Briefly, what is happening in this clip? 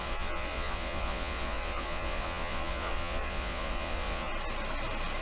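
Steady, faint hiss of background noise with no distinct sounds standing out.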